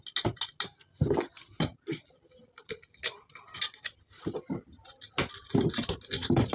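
Irregular metallic clicks and scrapes as a steel wire is poked into a scale-blocked hole in an electric water heater's heating-element flange to clear it.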